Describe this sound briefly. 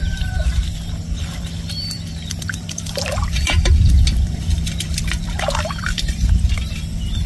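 Shallow water sloshing and splashing as hands work in a flooded paddy and a woven fish trap is handled over a metal pot.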